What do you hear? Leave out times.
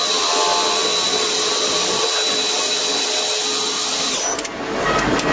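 CNC milling machine spindle running with an end mill cutting an aluminium rod into a taper: a steady machining whine over a constant hiss of coolant spray, at a spindle speed the machinist calls ridiculously low.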